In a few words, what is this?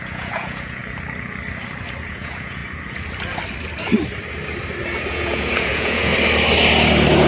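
engine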